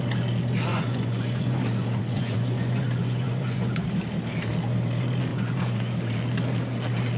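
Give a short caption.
Mercury Pro XS outboard motor running steadily, a constant low hum, with wind and water noise over it.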